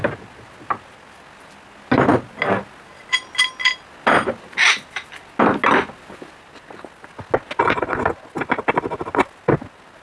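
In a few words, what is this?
angle grinder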